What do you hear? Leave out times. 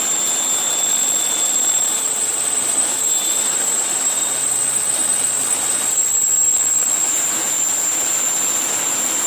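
Steady in-cockpit noise of a Mirage III in flight: the rush of its SNECMA Atar 09C turbojet and airflow.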